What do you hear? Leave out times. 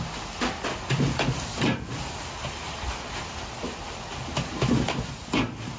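Metal ladle scraping and knocking against an iron wok as rice and egg are stir-fried, over steady sizzling. The sharp knocks come in small clusters.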